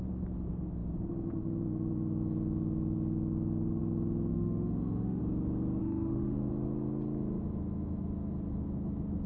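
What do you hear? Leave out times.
2007 Honda VFR800 Interceptor's V4 engine and exhaust under way on a ride. Its note climbs with the throttle and falls back several times.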